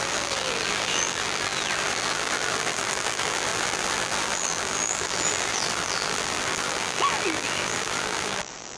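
Forest ambience: a steady hiss with several birds calling over it, short high chirps and a few clear whistles sliding down in pitch. About eight and a half seconds in it cuts abruptly to a quieter, even background.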